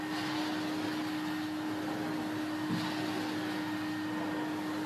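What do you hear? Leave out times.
Numatic Henry HVR200A 1200 W cylinder vacuum cleaner running with a steady motor hum and rush of air.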